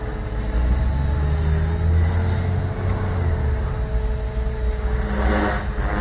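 Electric 450-size RC helicopter (HK450) flying overhead at about 3000 rpm headspeed: a steady whine of its motor and rotors that dips slightly in pitch about two seconds in.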